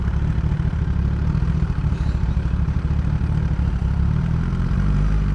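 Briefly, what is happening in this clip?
Kawasaki ZX-10R's inline-four engine with a Graves race exhaust idling steadily.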